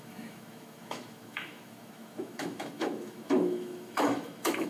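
Pool balls clacking off each other and the cushions after a shot, a scattered series of sharp knocks, the loudest coming about three and a half to four and a half seconds in.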